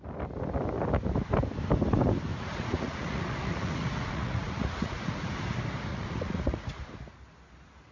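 Waves breaking on rocks with heavy wind noise on the microphone, loud with a few strong surges in the first couple of seconds. About seven seconds in it drops away to a faint quiet broken by a few small clicks.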